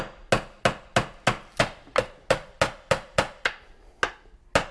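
Steady hammer taps, about three a second, on a screwdriver wedged into the RTV-sealed joint of a Jeep transfer case's tail housing, prying it loose. Each tap is a sharp metallic knock with a short ring. There is a slightly longer pause near the end.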